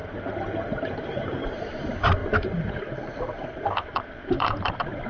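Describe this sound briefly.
Scuba regulator breathing recorded underwater: muffled bubbling and rumbling, with louder bursts of exhaled bubbles now and then.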